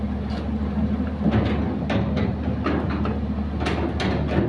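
Hitachi hydraulic excavator's diesel engine running steadily while its steel bucket digs into sandy soil and stones, with irregular sharp knocks and clatters of rock against the bucket.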